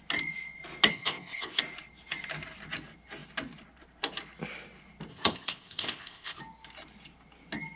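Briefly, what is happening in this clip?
Scattered clicks and taps of hands handling plastic and metal parts inside a desktop computer case while working the CPU cooler loose.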